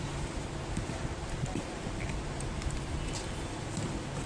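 A few light clicks of test probes touching the DTH box's power-supply board, over a steady low background hum.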